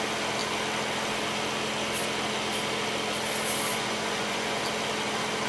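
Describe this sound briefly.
Steady machine hum and hiss, like a running fan.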